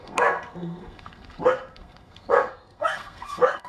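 A dog barking, five short barks spread unevenly across the few seconds.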